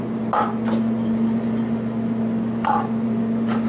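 Sharp clinks of a small glass bowl knocking against a frying pan as grated cheese is tapped and scraped out of it: two loud clinks about two seconds apart, then a few fainter taps near the end.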